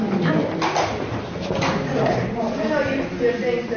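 Indistinct voices talking in the room, with a few sharp clicks about a second and a half apart.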